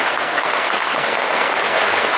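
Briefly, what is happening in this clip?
Audience applauding: many hands clapping at a steady level throughout.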